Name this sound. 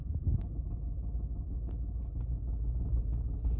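car engine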